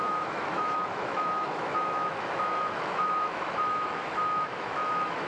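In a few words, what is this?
reversing beeper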